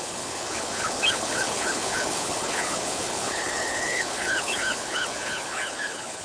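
Geese honking in two bouts of quick, repeated calls, with one longer drawn-out note between them, over a steady rushing background wash.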